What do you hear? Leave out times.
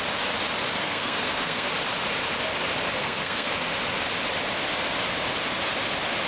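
Large waterfall pouring into a rocky gorge: a loud, steady rush of falling and churning white water.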